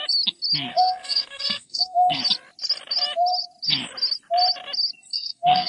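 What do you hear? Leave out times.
Recorded night-bird lure calls of the greater painted-snipe and a rail playing together.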